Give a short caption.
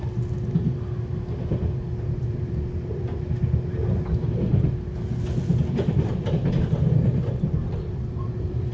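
Moving electric train heard from inside the carriage: a steady rumble of wheels on rails, with a constant hum and scattered light clicks.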